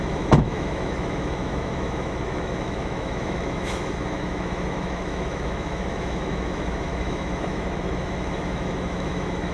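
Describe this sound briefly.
Semi-truck's diesel engine running steadily at low speed, heard from inside the cab as the rig is slowly maneuvered.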